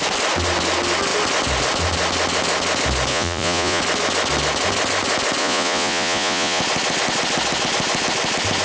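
Rotary minigun firing one long continuous burst, the shots so fast they run together into a rapid ripping buzz. It starts a moment after the beginning and stops suddenly shortly before the end.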